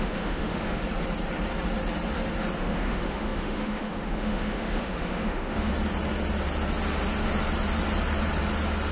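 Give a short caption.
Steady engine and road noise of a Haryana Roadways bus, heard from inside the cabin while it cruises in traffic.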